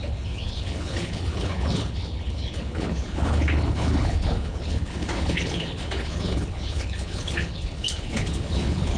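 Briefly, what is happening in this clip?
Canaries and European goldfinches bathing in a shallow water tray: wings flapping and fluttering in irregular bursts, with scattered short chirps.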